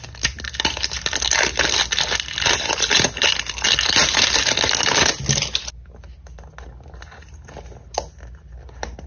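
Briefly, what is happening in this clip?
Plastic wrapper being crinkled and torn off a 5 Surprise toy ball, in a long spell of crackling and ripping.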